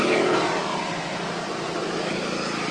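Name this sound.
engine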